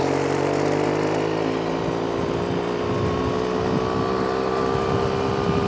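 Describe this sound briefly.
VéloSolex Flash moped's small two-stroke engine running as it rides along, louder as it comes closer and its pitch climbing steadily as it picks up speed.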